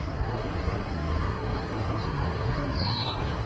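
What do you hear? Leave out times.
Steady low rumble of distant road traffic, with a few short, high bird chirps over it.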